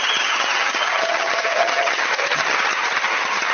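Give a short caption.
Studio audience applauding steadily, with a few voices calling out over the clapping.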